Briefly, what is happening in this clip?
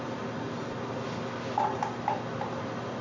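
Toilet seat's plastic mounting hardware clicking as a hand works the nut under the hinge.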